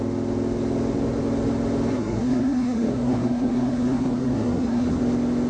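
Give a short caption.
Stock car's V8 engine running hard at speed on a race track, heard from inside the car.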